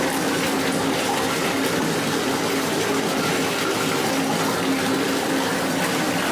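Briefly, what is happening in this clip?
Bath tap running steadily, water pouring into a partly filled bathtub.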